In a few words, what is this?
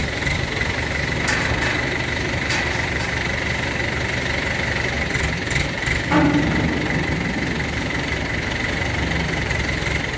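truck engine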